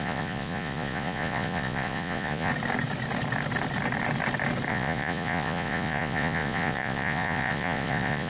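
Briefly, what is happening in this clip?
Machine-tool spindle running steadily while a high-speed-steel tool takes a slow, light interrupted cut across the two lugs of the spinning steel arbour.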